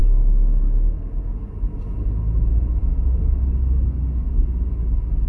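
A car driving slowly in traffic: a steady low rumble of engine and road.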